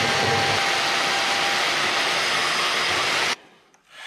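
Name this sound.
drill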